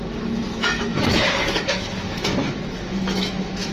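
Several sharp metal knocks and clinks as a finned electric-motor housing and its end cover are handled on a steel workbench, the loudest just over a second in. A steady low hum runs underneath.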